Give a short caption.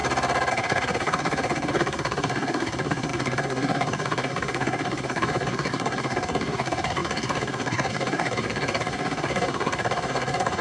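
Milling machine spindle running while an end mill takes a 0.1 mm cut across a cast-iron vise jaw face: a steady machine whine made of several tones.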